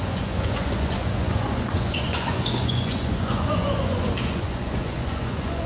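A few sharp knocks of tennis balls on racket strings or the hard court, the loudest about two and a half and four and a half seconds in, with short high squeaks of tennis shoes on the court surface and a steady low background hum.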